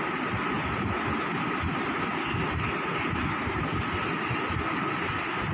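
Steady background hiss and hum with a faint high whine and an uneven low rumble underneath, like a fan or room machinery.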